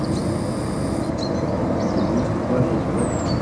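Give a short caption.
Outdoor ambience: a steady hiss of background noise with a few short bird chirps.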